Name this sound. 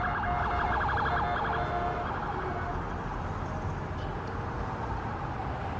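siren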